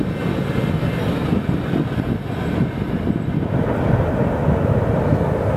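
Freight train of covered hopper cars rumbling away after its last car passes. The wheel clatter fades into a low, steady rumble.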